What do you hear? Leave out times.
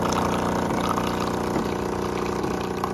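Jura A1 bean-to-cup espresso machine brewing an espresso into a mug: its pump hums steadily with a regular light ticking over the trickle of coffee from the spout.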